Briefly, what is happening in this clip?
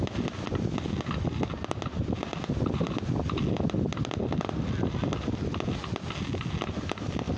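Wind blowing across the microphone in a steady rush, with faint pops and crackles from distant fireworks.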